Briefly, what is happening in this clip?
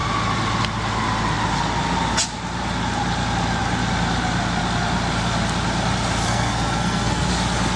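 A fire engine's engine runs steadily at the scene, with a faint whine that rises and falls and a single click.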